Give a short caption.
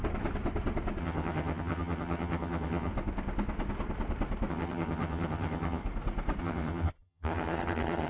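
Steam traction engine running under load as it pulls a plow, with a fast, steady clattering beat.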